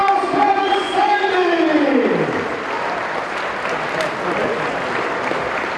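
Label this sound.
crowd applause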